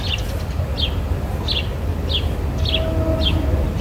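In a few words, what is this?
bird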